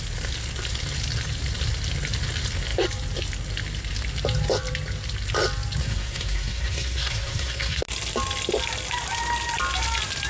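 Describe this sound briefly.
Sliced aromatics frying in hot oil in an aluminium wok, a steady sizzle, with a metal spatula stirring and now and then clicking against the pan.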